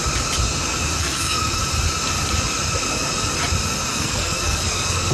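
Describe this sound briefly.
Steady background hiss with a low hum and faint steady high tones, broken by a few faint clicks.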